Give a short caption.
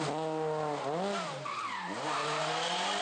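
Small rally cars, a Peugeot 106 and a Citroën C2 among them, passing one after another at full throttle on tarmac stages. Their engines rev up hard and drop back on each gear change or lift, over and over.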